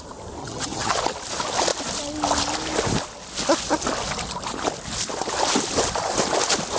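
Northern pike thrashing in shallow water as it is dragged ashore by hand: repeated splashing and sloshing.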